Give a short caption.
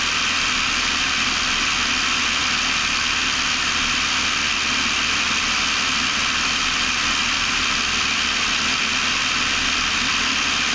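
Cessna 172's piston engine and propeller droning steadily in cruise, with rushing airflow noise, even and unchanging throughout.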